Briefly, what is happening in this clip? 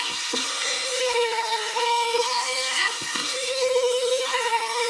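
Handheld trim router running with a steady high whine as its chamfer bit cuts a bevel along the edges of wooden pallet runners. The pitch sags briefly each time the bit bites into the wood.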